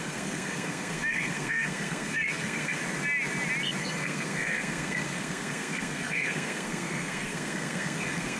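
Distant birds calling in a loose series of short, quick calls over a few seconds, thinning out toward the end, over a steady low background hum.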